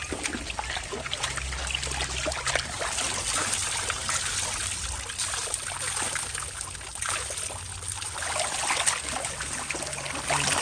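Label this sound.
running water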